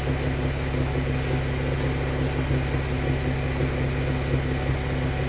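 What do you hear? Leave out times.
Vehicle engine idling: a steady, even low hum that does not change.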